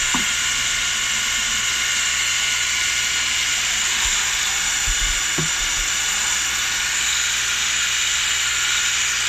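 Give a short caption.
Terrarium misting system spraying fine mist through its nozzle: a steady high hiss with a faint whine in it, and a few faint clicks.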